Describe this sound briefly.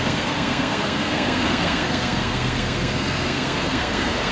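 Diesel truck loaded with acacia logs, its engine running under load as it drives up a muddy dirt track.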